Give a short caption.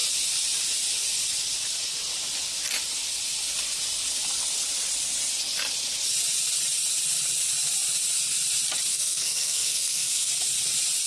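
A steady high-pitched hiss throughout.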